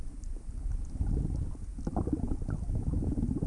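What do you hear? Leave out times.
Muffled underwater rumble from a submerged action camera while snorkelling.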